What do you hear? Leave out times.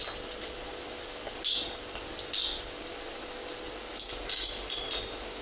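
Small balls of onion pakoda batter dropping one after another into hot oil in a wok, each setting off a short sizzling crackle, about a dozen in all at irregular intervals.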